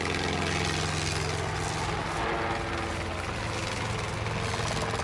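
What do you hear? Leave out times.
A light helicopter's engine and rotor running steadily as it flies low over open ground, a loud, even sound with no big changes.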